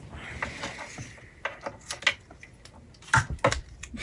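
Handling noise as small classroom items are picked up and set against a chart: a soft rustle, then a few light clicks, and two sharp clicks near the end.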